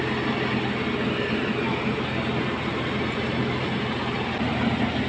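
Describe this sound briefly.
Truck-mounted mobile rice mill running steadily, its engine-driven huller and polisher milling palay into rice: a loud, constant mechanical drone.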